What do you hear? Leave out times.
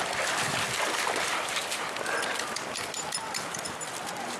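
Indistinct voices talking, with water sloshing and splashing underneath.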